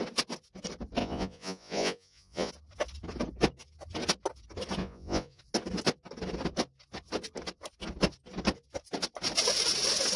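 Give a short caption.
Slide-hammer dent puller working dents out of a 1953 Chevy truck's bare sheet-steel roof: a long, irregular run of sharp metal knocks as the weight is jerked against its stop.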